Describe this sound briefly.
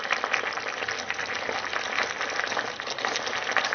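A tiny pot of stew simmering with a steady crackling bubble, while a small wooden spoon stirs and scrapes against the enamel pot.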